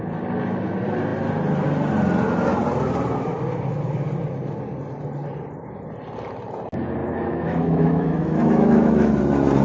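Piston-engined aerobatic race plane flying past low, its propeller engine swelling and then dropping in pitch as it goes by. After an abrupt break about two-thirds of the way in, a second, louder pass.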